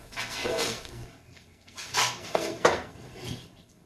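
A pine board being handled and set on a miter saw's table: a few short, faint knocks and scrapes in the second half, after a faint steady hum drops away a little over a second in.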